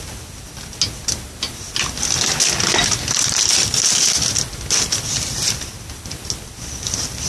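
Cellophane sheet crinkling and rustling as it is handled and pressed onto a hot-glued foamboard frame, with scattered small ticks and one sharper tap a little over two and a half seconds in.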